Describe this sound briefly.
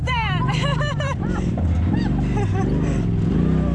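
Side-by-side UTV engine working at low speed over rocks, its pitch rising and falling in quick swells as the throttle is worked on and off.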